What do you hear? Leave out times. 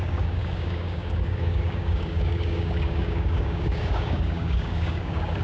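Wind rumbling on the microphone with choppy water splashing and slapping against a small boat's hull.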